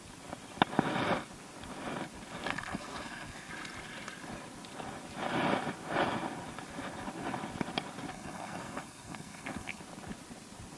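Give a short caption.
Spinning reel being cranked as a small crappie is reeled in.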